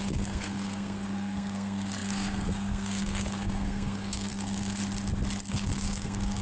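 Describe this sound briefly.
Clear plastic wrapping around an aquarium siphon pipe crinkling and rustling as it is handled.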